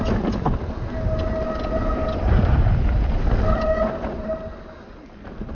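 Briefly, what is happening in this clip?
Mountain bike descending a rough downhill trail: wind rumble on the action camera, with rattling and knocks from the bike over the ground.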